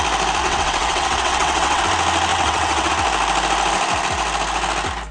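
Battery-operated pink plastic 'Delight' toy sewing machine running and stitching cloth, its needle mechanism chattering rapidly; it stops near the end.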